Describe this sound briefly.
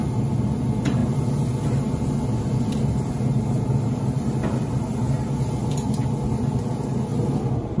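Pellet grill running with its lid open: a steady low rush of the fire and fan, with light clicks of a spatula on the grate as burgers are turned.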